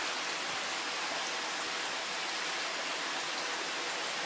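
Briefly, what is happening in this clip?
Water running and splashing steadily into an indoor koi pond, a continuous rushing hiss of moving water.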